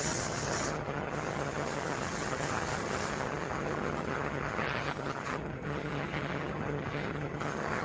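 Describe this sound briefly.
Steady wind rush on the microphone from travelling along a road, with vehicle engine and road noise underneath.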